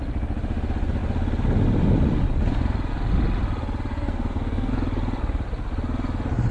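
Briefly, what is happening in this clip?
Dirt bike engine running while being ridden, heard from the rider's helmet camera.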